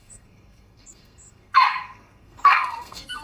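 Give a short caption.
Labrador Retriever puppies giving high-pitched yips, barks and whines in several bursts with short pauses between them.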